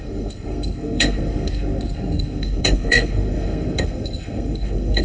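A metal fork clinking and scraping against a plate while pushing shredded truffle peel off it. Scattered light clicks, with a few louder clinks about a second and a half and two and a half seconds in.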